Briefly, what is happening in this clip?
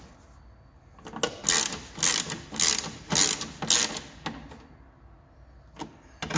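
Reassembly of a charging socket.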